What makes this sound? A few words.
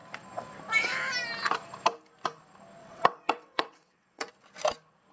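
cat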